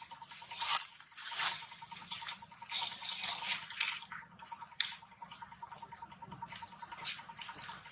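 Long-tailed macaques making irregular wet smacking and clicking mouth sounds at close range, busiest in the first half and again briefly near the end. A faint steady pulsing tone runs underneath.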